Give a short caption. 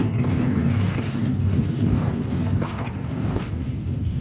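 Freight wagon wheels rolling past close up over jointed rail.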